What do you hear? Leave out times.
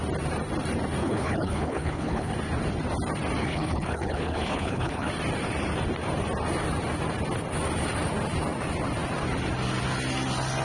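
A small motorbike engine running while riding through town traffic, with road and wind noise on the microphone.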